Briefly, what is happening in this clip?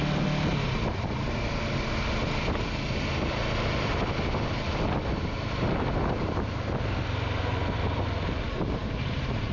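Motorcycle engine running while riding in traffic, with wind rumbling on the microphone.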